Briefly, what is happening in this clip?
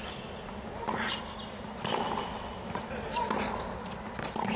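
Tennis rally on a hard court.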